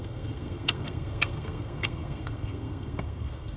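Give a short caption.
About half a dozen sharp light clicks and taps, scattered and irregular, from small tools and parts being handled while working on a smartphone. Under them runs a steady low rumble like road traffic.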